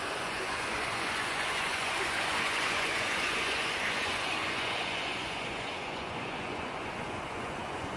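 Model Class 59 locomotive and a rake of ARC hopper wagons rolling past on garden-railway track. Wheels and motor make a steady rushing that swells about two and a half seconds in, then fades as the train moves away.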